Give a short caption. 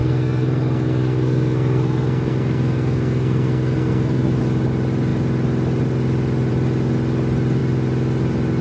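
A small fishing boat's engine starting: a few short bursts of noise.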